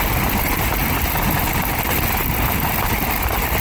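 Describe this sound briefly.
Steady engine and road noise of a car, heard from inside the moving vehicle.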